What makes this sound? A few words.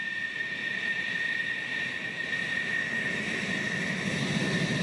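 jet engine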